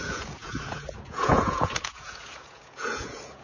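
A man breathing hard, three heavy exhales about a second and a half apart, with footsteps and scuffing on a dirt trail.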